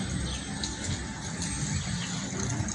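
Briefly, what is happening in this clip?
City street ambience: a low, steady hum of distant traffic with small birds chirping now and then in the roadside trees.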